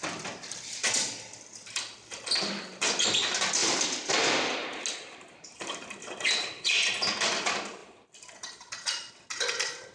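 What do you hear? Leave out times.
Fluorescent ceiling light fixture being taken apart by hand: irregular clatter, knocks and rattles of sheet-metal and plastic parts and tubes, coming in bursts with short pauses.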